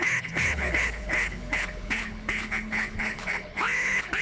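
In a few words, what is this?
duck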